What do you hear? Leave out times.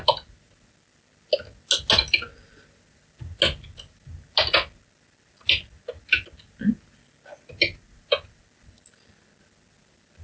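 Computer keyboard typing: scattered keystrokes in short clusters.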